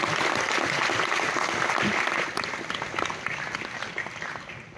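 Auditorium audience applauding, a dense patter of many hands clapping that fades away over the last two or three seconds.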